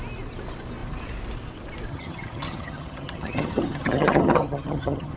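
Wind rumbling on the microphone of a moving cyclist's camera, a steady low rush. Voices come up briefly, loudest about three and a half to four and a half seconds in and again near the end.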